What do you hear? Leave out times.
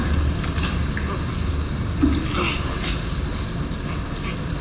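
Swimming pool water lapping and sloshing around a body floating face-down.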